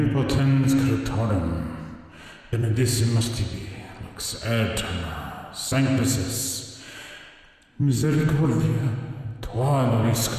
Speech > Solo speech
Creepy Latin Speech 4 Prayer or Summoning Deep Distant Voice
Deep distant voice saying random Latin words, praying, summoning, spell, chanting. Made for a story.
creepy, drama, eerie, ghost, Gothic, haunted, latin, prayer, praying, preist, scary, sinister, spookie, spooky, summoning, thrill